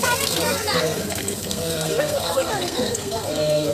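Background voices of people, children among them, talking, with a thin stream of water trickling from a pipe tap.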